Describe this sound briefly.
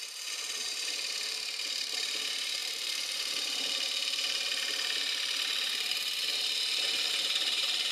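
Round Hurricane carbide finishing tool cutting the outside of a wooden bowl blank spinning at full speed on a Robust lathe.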